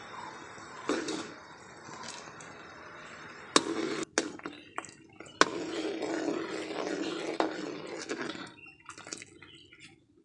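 Water poured into hot caramelized sugar in a metal wok, hissing and sizzling as it steams, with a few sharp clicks. It is strongest through the middle and dies away near the end.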